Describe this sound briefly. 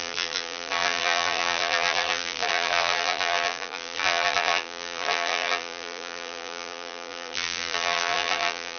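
Vegetables being tossed and stirred in a steel wok over a gas flame.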